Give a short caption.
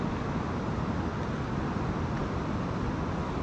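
Steady rushing of the Elwha River's white-water rapids, an even noise with no breaks or changes.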